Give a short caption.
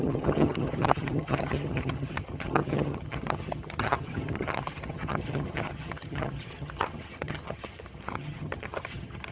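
Footsteps in thin snow, walking at an irregular pace.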